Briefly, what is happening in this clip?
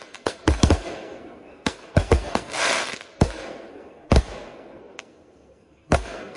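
Aerial fireworks going off in quick succession.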